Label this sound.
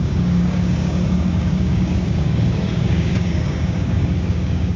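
vehicle engine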